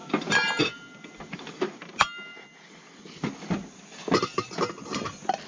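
Stainless steel camp cookware clinking as a pot and plates are handled: several metallic clinks with a short ring, a sharp one about two seconds in and a quick run of them near the end.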